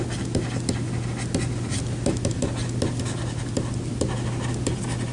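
Stylus tapping and scratching on a tablet as handwriting is written: faint, irregular ticks about three times a second over a low steady hum.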